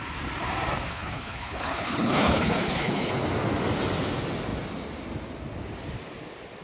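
Airbus A380's four Rolls-Royce Trent 970 turbofans on final approach passing low overhead: the jet noise swells to a peak about two and a half seconds in with a faint falling whine, then fades away. Strong gusting wind buffets the microphone throughout.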